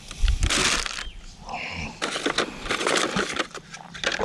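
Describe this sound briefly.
Close rustling and crinkling handling noise from fishing tackle, plastic and packaging being worked by hand, in irregular bursts.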